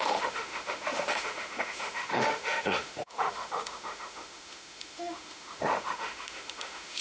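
A golden retriever panting close to the microphone in quick runs of breaths, louder in the first half and fainter later.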